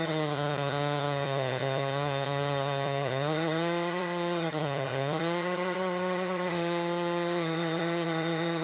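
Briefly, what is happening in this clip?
Husqvarna 460 Rancher two-stroke chainsaw in an Alaskan chainsaw mill, running at full throttle as it rips along a cedar log, its pitch dipping repeatedly as it bogs under load.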